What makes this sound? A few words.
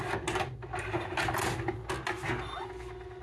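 VCR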